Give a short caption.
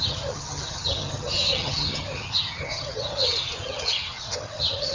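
A dove cooing in a phrase of several notes, repeated over and over.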